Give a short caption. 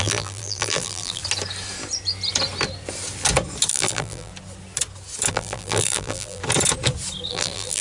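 Scattered metallic clicks and clinks of bolts and hand tools against the metal gear-shifter base as the short shifter's mounting bolts are fitted and tightened.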